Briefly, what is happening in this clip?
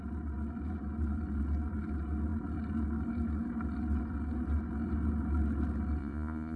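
Riding noise picked up by a camera mounted on a moving bicycle: a steady low rumble of tyres on tarmac and air rushing past. A few sharp knocks come from bumps in the path.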